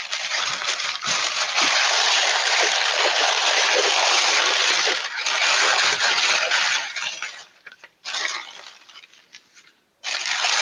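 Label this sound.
paper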